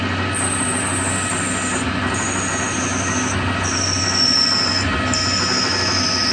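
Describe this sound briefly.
Tormach 15L Slant Pro CNC lathe parting off a bolt with its cutoff tool. A steady machine hum runs under a high squeal from the cut.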